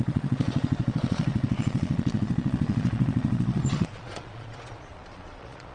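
Honda Grom's 125 cc single-cylinder four-stroke engine running at low revs with an even, rapid putt, then switched off abruptly about three and a half seconds in. A low steady hum remains afterward.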